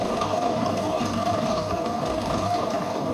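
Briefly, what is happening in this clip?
Commercial stand mixer running steadily, its beater whipping butter cream icing in a steel bowl: an even motor whine that does not change.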